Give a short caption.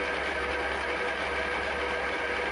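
TVSh-2 school screw-cutting lathe running steadily, its gear train and drive giving a steady whine with several held tones.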